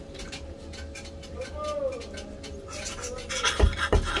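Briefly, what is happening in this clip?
Knife and fork cutting a steak on a ceramic plate: faint scraping with a few sharp clicks of metal on the plate.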